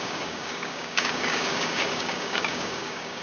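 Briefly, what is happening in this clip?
Construction paper rustling and crinkling as hands crease a folded paper circle into narrow fan folds.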